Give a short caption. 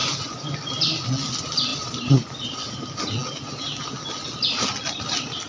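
Branches and leaves rustling in irregular bursts as a wild honeybee comb is smoked and worked in a tree, with many short high bird chirps throughout.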